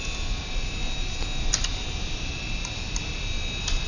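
A few faint, sparse clicks from a computer keyboard and mouse as a value is typed into a software field, over a low steady electrical hum with a faint high whine.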